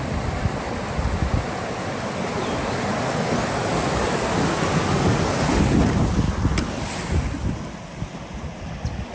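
Rushing water as an inflatable kayak runs down a canoe chute, with wind noise on the microphone. The rush swells to its loudest about six seconds in, with a single sharp click, then eases off.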